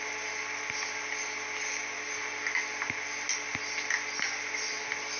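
Metal spoon clinking and scraping against a small steel pan while stirring cornflour and water into a paste, a handful of light taps mostly between about two and a half and four and a half seconds in. A steady electrical hum runs underneath.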